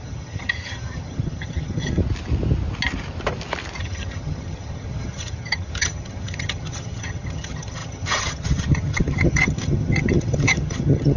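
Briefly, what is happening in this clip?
Flat screwdriver prying at the rusted metal snap ring that holds the felt in place inside an old Robbins & Myers fan: scattered sharp metallic clicks and short scrapes, with low bumps of handling.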